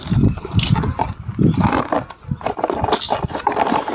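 A cardboard box being cut open with a box cutter and handled: irregular scratching and scraping with short knocks as the box is shifted and set down.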